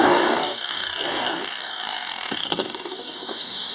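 Battery-powered electric knife running, its blades sawing through a fish's fin. It runs loudest through the first second, runs again briefly a second later, then stops, followed by a few light knocks.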